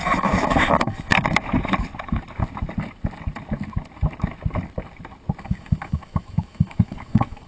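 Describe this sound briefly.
A Sumatran elephant calf guzzling milk from a plastic bottle, heard from a camera mounted on the bottle.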